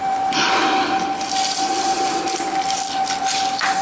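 A lemon half squeezed by hand over a glass blender jar of chopped vegetables: a soft wet squeezing in the first second or so, then a few light clinks against the glass and a sharp click near the end. A faint steady whine sits underneath.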